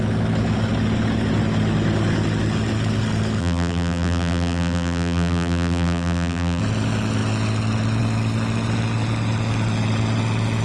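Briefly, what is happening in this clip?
Farmall 460 tractor engine running hard under load as it pulls a transfer sled, a steady note that slowly falls in pitch as the drag builds.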